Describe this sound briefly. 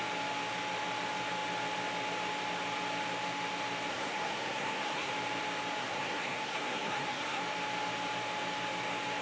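TIG welding arc from a Miller Dynasty 350 on stainless tubing, running at a set current as a steady hiss with a steady whine.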